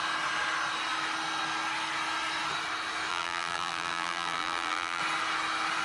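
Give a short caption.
Handheld heat gun running steadily: an even rush of blown air with a steady low hum underneath, its hot air aimed at wet pigmented resin to move and spread it.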